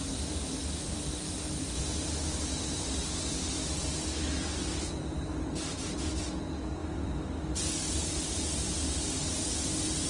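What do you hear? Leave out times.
Paint spray gun hissing with compressed air as basecoat is sprayed onto a car body panel.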